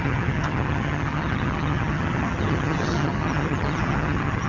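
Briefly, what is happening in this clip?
Steady outdoor background noise.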